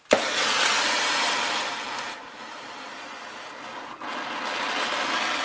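Oxyacetylene torch lit with a sharp pop, then its flame hissing steadily. The hiss drops for a couple of seconds and grows stronger from about four seconds in, as the flame is turned from a sooty yellow acetylene plume to a sharp blue oxyacetylene flame.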